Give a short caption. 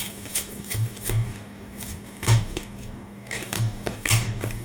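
Foil trading-card pack wrappers torn open and crinkled by hand in three spells, with short clicks and taps of the cards being handled in between.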